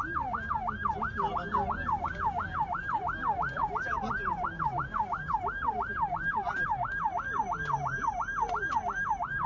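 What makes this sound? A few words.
siren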